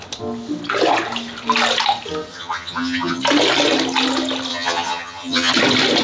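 Bathwater poured from a cup over a puppy in a part-filled tub: a few short splashes, then a steady pour lasting about two seconds past the middle and another starting near the end.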